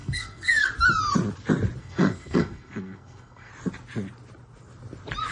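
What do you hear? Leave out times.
Belgian Malinois puppy growling in short bursts while tugging and chewing a cloth in play.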